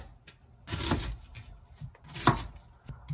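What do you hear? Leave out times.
Pull-cord manual food chopper run by yanking its string, spinning the blades with a fast, dense rattle.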